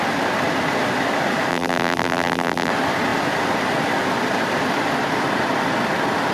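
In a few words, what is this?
air purifier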